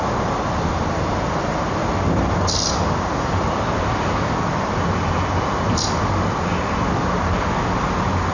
Contención Island Day 28 outer northeast - Walking to the sounds of Contención Island Day 28 Monday February 1st
The Poplars Roseworth Avenue The Grove Stoneyhurst Road West Stoneyhurst Road Back Dilston Terrace
The metro rumbles
beyond a brick wall
Distant voices
A car passes and parks
a woman gets out
and goes into one of the houses
England, United Kingdom, 1 February, 13:41